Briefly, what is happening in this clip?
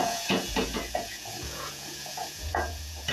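Wooden spoon stirring onions and garlic in a metal pan, with many irregular scrapes and knocks of the spoon against the pan and a light sizzle of the onions frying in a little oil.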